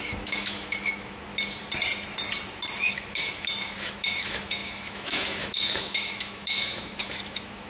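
Metal spoons clinking and tapping against ceramic bowls and plates during a meal: irregular light clinks, two or three a second, each with a short ring.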